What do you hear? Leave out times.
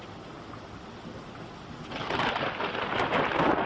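Thunder.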